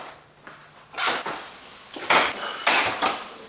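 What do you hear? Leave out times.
A string of knocks and clacks as folding portable work stands are opened out and set down on the floor.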